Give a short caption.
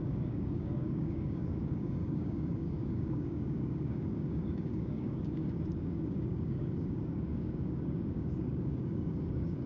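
Steady jet cabin noise inside a Boeing 737 MAX 8 in flight: a low rumble from its CFM LEAP-1B engines and the airflow, with faint steady tones running through it.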